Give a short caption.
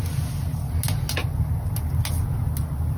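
Wood fire burning in a wood stove: a handful of sharp, irregular crackles over a steady low rumble.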